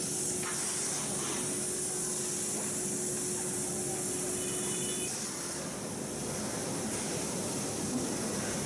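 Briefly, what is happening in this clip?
Steady factory-floor noise on an electric scooter assembly line: a constant hiss over a low hum.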